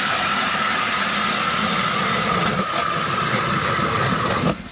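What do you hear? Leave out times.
Cordless electric ice auger boring through lake ice, its motor running with a steady whine as the blades cut.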